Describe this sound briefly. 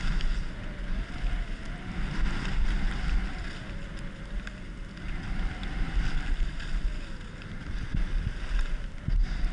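Wind buffeting a ski camera's microphone over the hiss of skis sliding on snow.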